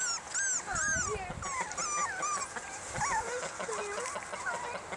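Puppies whimpering and yipping: a quick string of short, high-pitched whines that rise and fall, thinning out near the end.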